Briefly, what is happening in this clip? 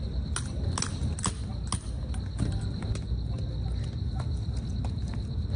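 Insects trilling steadily on one high pitch over a low rumble.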